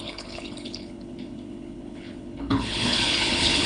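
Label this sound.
water tap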